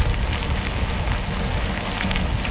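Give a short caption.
Wind buffeting the microphone of a camera riding on a moving bicycle: a steady low rumble with light crackling.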